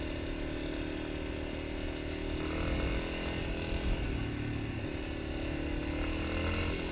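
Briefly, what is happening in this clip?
Yamaha XT250's air-cooled single-cylinder four-stroke engine running at a steady pace under way.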